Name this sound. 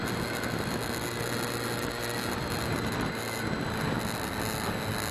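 RC plane motor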